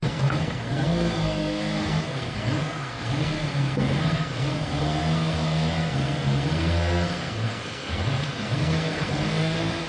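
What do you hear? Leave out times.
An engine running, its pitch rising and falling again and again as the revs change.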